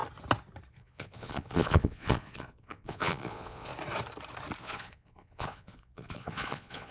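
Cardboard box being torn open by hand: irregular tearing, scraping and crinkling as the flaps are pulled apart, loudest about one and a half seconds in.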